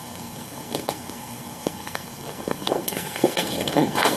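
A picture-book page being turned by hand: paper rustling and handling noise. It starts with a couple of faint clicks, then a cluster of crisp rustles builds in the last second and a half and is loudest near the end.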